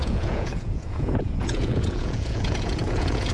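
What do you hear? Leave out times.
Downhill mountain bike descending a dry dirt and gravel trail at speed: wind buffeting the microphone over tyre noise on the loose surface, with frequent knocks and rattles from the bike over bumps.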